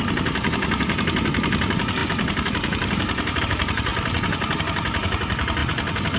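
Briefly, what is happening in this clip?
Kubota RT140 single-cylinder diesel engine running steadily with a fast, even knocking beat while the tractor plows mud.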